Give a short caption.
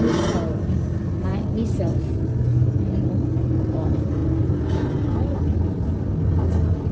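Indistinct voices of people talking in an enclosed space over a steady low rumble.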